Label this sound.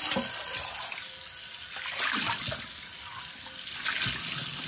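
chainmail scrubber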